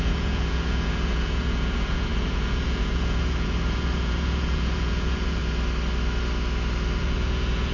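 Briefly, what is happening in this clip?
Subaru Outback's 3.0-litre flat-six engine idling steadily at operating temperature, heard from inside the car, while the cooling system is bled after a coolant change and the thermostat cycles open and closed.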